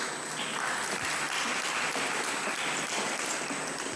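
Audience applauding lightly: a faint patter of clapping that builds about a second in and thins out near the end.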